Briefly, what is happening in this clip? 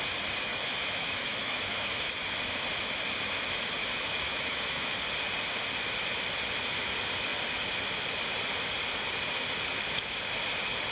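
Mountain stream rushing over rocks in a steady, even wash of water noise.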